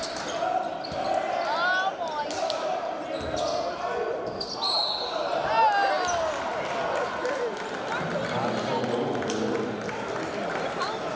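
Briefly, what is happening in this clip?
Basketball game sound in a gym: a ball bouncing on the hardwood floor amid continuous crowd chatter and shouting voices, echoing in a large hall.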